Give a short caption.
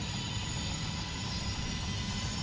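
Esky CP V2 electric radio-controlled helicopter spooling up on the ground. A motor and gear whine rises in pitch several times over the steady rush of the spinning main rotor, getting slowly louder.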